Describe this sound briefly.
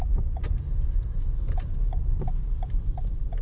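Rain drumming on a car's roof and glass, heard from inside the cabin: a deep, steady rumble with many sharp drop hits scattered through it.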